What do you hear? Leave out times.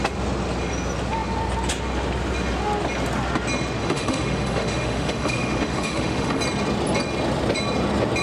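Passenger train rolling slowly past: coach wheels clicking over rail joints with a steady rumble of wheels on rail.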